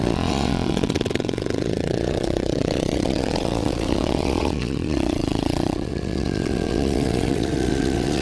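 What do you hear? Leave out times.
SSR 125 pit bike's single-cylinder four-stroke engine running steadily under way on a dirt trail, heard close up from the bike.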